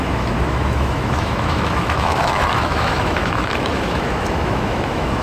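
Steady outdoor background noise with a low rumble that fades about half a second in. In the middle there are faint cries from the stray cat colony.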